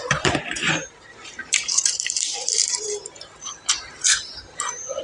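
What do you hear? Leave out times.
Close-up eating sounds.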